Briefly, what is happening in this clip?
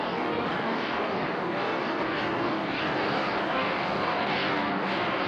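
Airbus A350-941 airliner's two Rolls-Royce Trent XWB turbofans at takeoff thrust during the initial climb: a loud, steady jet roar with whining tones that slowly fall in pitch as the aircraft passes.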